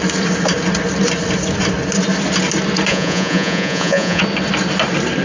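Rotary pipe cutter turned round a copper pipe: faint, irregular metallic clicks and ticks, with one sharper click about three and a half seconds in.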